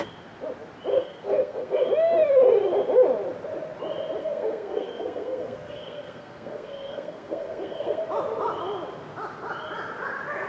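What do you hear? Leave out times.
Several barred owls calling over one another in a caterwauling chorus: a tangle of overlapping hoots and wild, swooping cackles.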